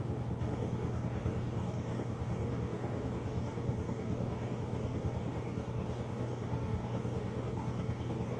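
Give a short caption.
Montgomery Ward Signature 2000 top-load washer in a spin with a load of shirts: the motor runs with a steady hum.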